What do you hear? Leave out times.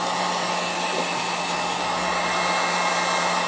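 Heat gun running steadily on its low setting: an even rush of blown air with a low motor hum and a faint high whine.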